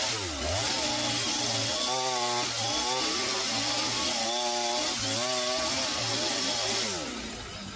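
Petrol chainsaw running under load as its bar bores into a log, the engine pitch rising and dipping repeatedly as the cut bites and eases. Near the end it drops back to a lower, steady idle.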